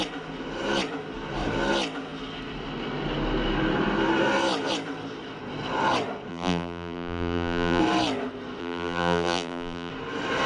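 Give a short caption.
NASCAR K&N Pro Series West V8 stock cars racing past at speed, one after another in quick succession, each pass a brief loud swell. The passes come in groups, and between them the engines of the field carry on across the oval.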